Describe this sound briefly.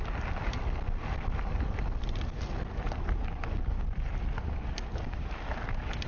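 Mountain bike ridden over a rough gravel trail: continuous tyre and wind noise on the camera microphone, with many small clicks and rattles from stones and the bike.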